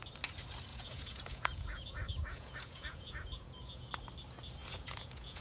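Ducks calling: a quick run of short calls, several a second, from about one and a half seconds in to past the middle, with a few sharp clicks.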